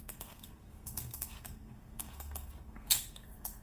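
Computer keyboard typing: light, irregular key clicks, with one louder click about three seconds in.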